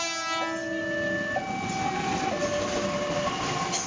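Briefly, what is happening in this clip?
A railway level-crossing alarm keeps up its alternating two-tone warning while a diesel locomotive hauling passenger coaches passes over the crossing.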